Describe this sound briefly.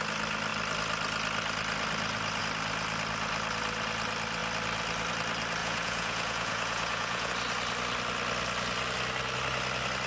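Turbo diesel engine of a 1928 Dodge rat rod running steadily, without revving.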